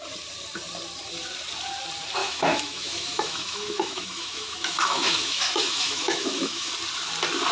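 Pork and papaya pieces sizzling in a kadhai while a wooden spatula stirs them, knocking and scraping against the pan again and again over a steady frying hiss.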